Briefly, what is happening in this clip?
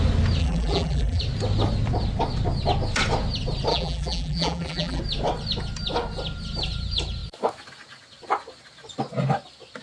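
Chickens clucking, with short metallic clicks and knocks from hand tools on a small trimmer engine.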